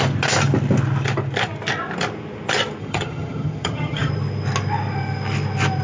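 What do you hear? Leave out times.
Irregular metal clicks and knocks as a child's bike wheel axle is set into the frame's dropouts and worked at with a hand tool.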